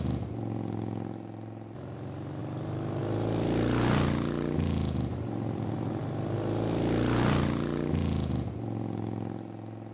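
Motorcycle engine running steadily, swelling loud three times a few seconds apart, with its pitch stepping down after each swell.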